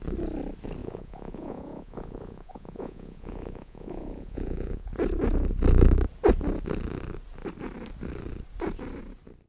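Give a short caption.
Domestic cat purring close up, a fast rumbling pulse that swells and fades in loudness.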